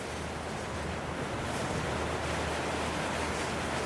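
Strong wind buffeting the microphone: a steady rushing noise that grows a little louder after the first second or so.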